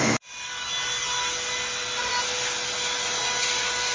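Hobby CNC router's spindle motor running steadily as it mills a part: a constant whine with several steady tones over a hiss. The sound breaks off for an instant about half a second in, then carries on as before.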